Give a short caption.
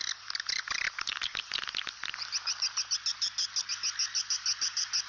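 Edible-nest swiftlets calling as a flock.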